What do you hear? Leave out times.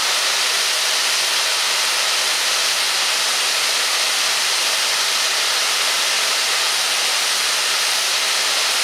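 Steady hiss of steam from the standing LNER A1 Pacific No. 60163 Tornado, an even rushing sound with no exhaust beats.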